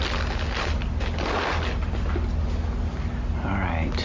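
Soft rustling of a coil of rope being picked up and handled, in several brief strokes, over a steady low hum.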